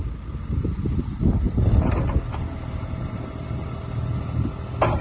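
JCB 8025 ZTS mini excavator's diesel engine running steadily while the arm is worked on the hydraulics, with a few short hissing bursts about one and a half seconds in and a sharp brief one near the end.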